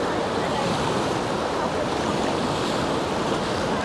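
Sea surf on a sandy beach, heard right at the water's edge: small waves breaking and washing up the sand in a steady rushing wash.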